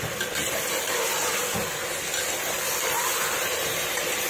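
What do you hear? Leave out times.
Mutton and spice masala sizzling and steaming in a pressure cooker just after a splash of water has gone in, with a steady hiss and a few soft knocks from the ladle stirring it. This is the masala being fried down with water until the oil separates.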